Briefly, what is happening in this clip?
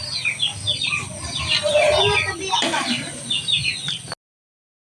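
Birds chirping in a rapid run of short, high, falling chirps, with some lower calls beneath.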